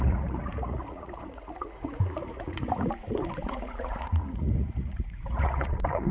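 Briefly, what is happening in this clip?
Sea water sloshing and gurgling around a camera held underwater, with muffled swishes and bubbling surges as it moves through the water.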